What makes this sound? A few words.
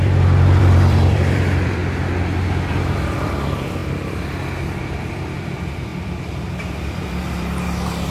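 engine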